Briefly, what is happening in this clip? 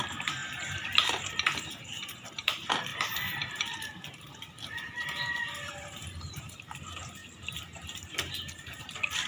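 A dog eating raw ground pork from a stainless steel bowl: wet smacking and lapping, with a few sharp clicks against the metal bowl.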